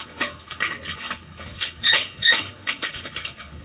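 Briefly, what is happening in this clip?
Steel nuts, bolts and washers clinking and tapping against each other and the hard tabletop as they are picked up and a nut is run onto a bolt. The clinks come irregularly.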